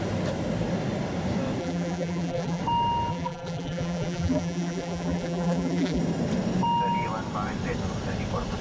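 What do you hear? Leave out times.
Steady drone of the ATR 72-600's turboprop engine idling, heard from inside the cockpit while the aircraft stands parked.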